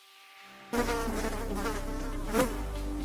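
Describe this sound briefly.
A fly buzzing, loud and steady with small swoops in pitch.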